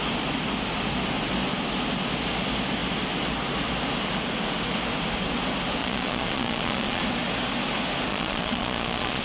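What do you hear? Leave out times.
Jet airliner engines running with a loud, steady roar, a faint high whine riding on top.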